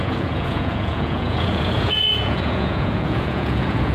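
A vehicle engine running steadily, with a brief high toot about two seconds in.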